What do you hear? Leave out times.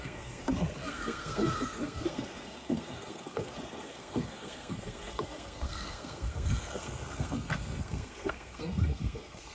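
Small waves lapping and slapping against a small boat's hull, with irregular soft knocks and a few sharp clicks.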